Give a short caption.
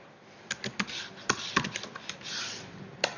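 Keystrokes and clicks on a computer keyboard in irregular bursts.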